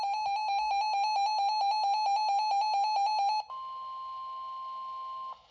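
Reecom weather alert radio going off for a flood warning: rapid, loud beeping at one pitch that cuts off about three seconds in, followed by the steady NOAA Weather Radio warning alarm tone over faint radio hiss for about two seconds, which then stops.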